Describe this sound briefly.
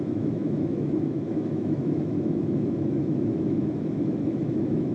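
Steady cabin noise of a Boeing 777-200 in its climb after takeoff: the twin jet engines and rushing air, a low, even drone heard inside the economy cabin.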